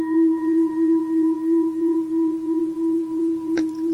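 A meditation bell rings out after being struck, a single steady tone that wavers in an even pulse of about two beats a second and fades slowly. It marks the opening of a meditation. A faint click comes near the end.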